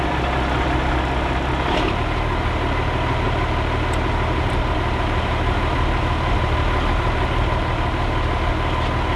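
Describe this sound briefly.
Cabover semi truck's diesel engine starting.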